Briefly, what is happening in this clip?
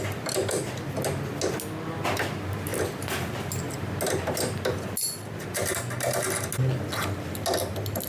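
Metal clinks and clicks of spanners, nuts and washers being fitted to a go-kart's rear bar mount, with two runs of rapid clicking from a ratchet spanner turning a nut.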